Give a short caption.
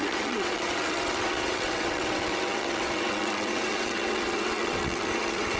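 A motor running with a steady hum and held tone, unchanging throughout.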